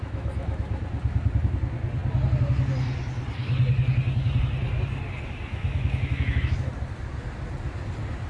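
Motorcycle engine running close by, a low steady pulsing that grows louder for a few seconds, with people's voices over it.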